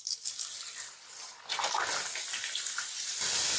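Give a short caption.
Wheat-flour puri deep-frying in hot oil, with a steady sizzle and spitting.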